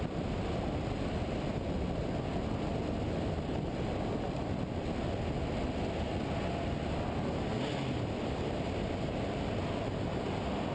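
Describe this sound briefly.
Air-cooled 3.6-litre flat-six of a 1990 Porsche 964 Carrera 2 running through a cup pipe, sport muffler and catalytic-converter bypass.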